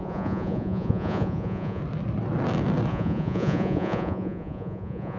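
Jet fighter flying overhead in an aerobatic display: a loud, rough jet engine roar with a heavy low rumble, swelling and easing several times as the aircraft manoeuvres.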